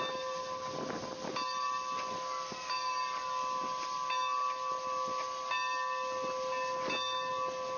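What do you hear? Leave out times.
California Western steam locomotive No. 45 hissing steam as it moves.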